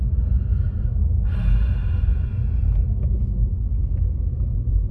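Steady low rumble of a car's engine and road noise heard inside the cabin, with a hiss that swells up about one and a half seconds in and dies away about three seconds in.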